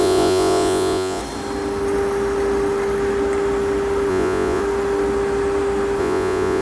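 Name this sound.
router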